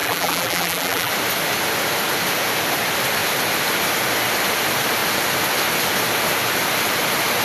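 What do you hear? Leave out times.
Heavy typhoon rain pouring down steadily on roofs and ground, a dense, even hiss with no let-up.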